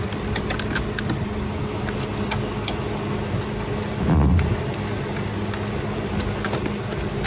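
A wire harness in a corrugated plastic loom being worked loose under a car dashboard, with light plastic clicks and rustles. About halfway through there is one short, low, buzzy squawk that sounds like a fart.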